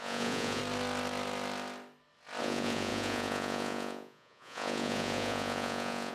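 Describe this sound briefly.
Handheld Tesla coil ('Tesla gun') firing spark streamers into the air.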